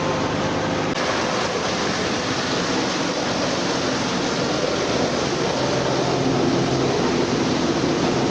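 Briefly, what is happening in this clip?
Diesel-engine-driven disc wood chipper running.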